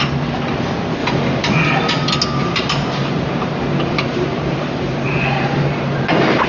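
Scattered metallic clinks and taps of tools and parts being handled, with a quicker, louder clatter about six seconds in, over a steady low hum.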